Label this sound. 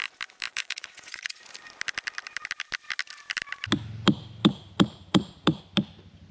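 hammer and chisel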